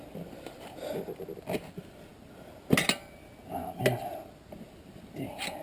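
Steel screwdrivers, used as tire levers, clinking against the spoked rim of a dirt bike's rear wheel and scraping the rubber tire bead as it is pried over the rim. Several sharp metallic clicks, the loudest around the middle, with a quick run of clicks near the end.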